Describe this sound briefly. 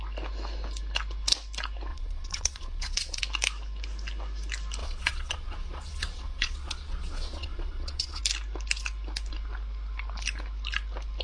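Close-miked eating of a large black tiger prawn: chewing mixed with the crackle of its shell being pulled apart by hand, many short sharp clicks and snaps over a steady low hum.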